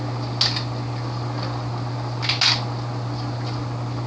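Celery stalks snapped off the bunch by hand: a crisp crack about half a second in, then a louder double crack a little past halfway, over a steady low hum.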